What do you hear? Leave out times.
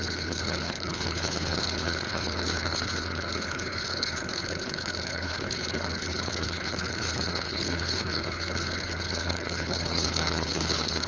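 Riding noise from a Yamaha Lagenda 115Z underbone motorcycle cruising steadily: a constant rush of wind over a steady low engine drone, with no revving or gear changes.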